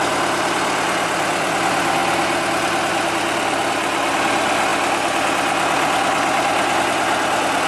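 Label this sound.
diesel locomotive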